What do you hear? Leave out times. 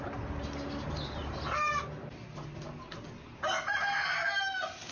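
Free-ranging chickens calling.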